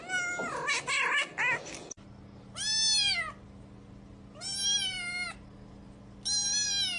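Many cats meowing at once, short calls overlapping, then a single kitten giving three long, high meows about two seconds apart over a faint steady hum.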